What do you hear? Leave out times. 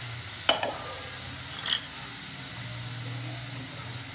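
Diced banana stem frying with a steady sizzle in a metal kadai, stirred with a metal spoon.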